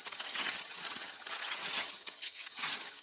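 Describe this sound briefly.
Forest insects keep up a steady high drone throughout.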